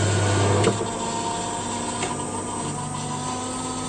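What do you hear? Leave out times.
Happi Koffie coffee vending machine's motors and pumps running as it makes a drink.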